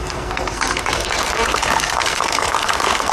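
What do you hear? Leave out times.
A group of children in karate uniforms moving together through a drill on paving.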